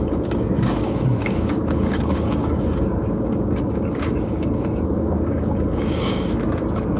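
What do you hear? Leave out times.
Person biting into and chewing a crispy chicken sandwich, with quiet mouth sounds over a steady low hum inside a car cabin.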